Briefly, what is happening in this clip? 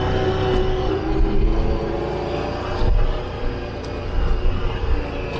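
Side-by-side utility vehicle running and driving.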